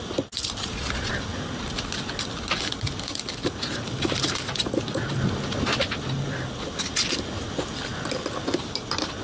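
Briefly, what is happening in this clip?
Hands working strips of paper into the teeth of small metal change gears, with paper rustling and many light clicks and taps of metal as the gears are pushed into mesh. The paper sets the mesh clearance between the gear teeth.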